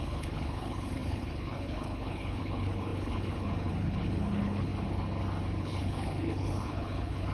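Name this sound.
road traffic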